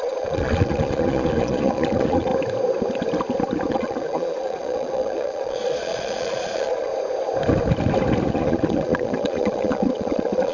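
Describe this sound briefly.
Underwater recording of a scuba diver breathing: brief hisses of inhalation through the regulator.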